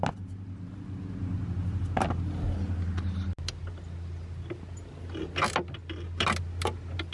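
Scattered clicks and light rattles of plastic car interior parts being handled, with a cluster of quick clicks in the last two seconds, over a low steady hum.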